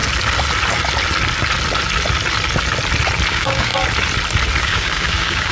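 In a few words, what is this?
deep frying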